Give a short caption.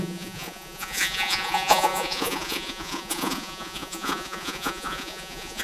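Coffee poured from a glass carafe into a ceramic mug.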